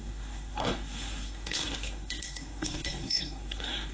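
A handful of separate small clicks and clinks as plastic pots and nail tools are handled on the desk, with the lid coming off a pot of clear builder gel. In the second half the clinks come closer together and a few ring briefly.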